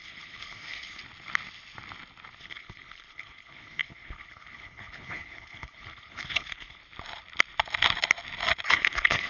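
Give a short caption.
Steady hiss of a rider sliding through deep powder snow.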